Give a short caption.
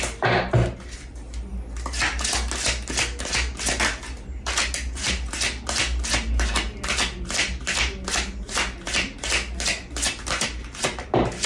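A deck of cards shuffled by hand. A short rustling riffle comes first.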